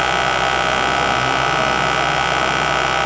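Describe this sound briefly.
Steady electrical machine hum with several high whining tones held at fixed pitch.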